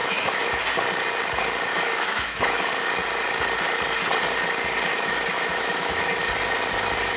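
Air-powered wrench running steadily as it loosens a 14 mm bolt on an exhaust flange, with a short break about two seconds in.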